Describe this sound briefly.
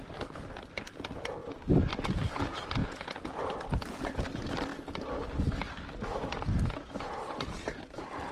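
Mountain bike riding over a rough cross-country trail: tyres on dirt, rocks and roots, with the frame and parts clattering in irregular knocks and an occasional hard thump.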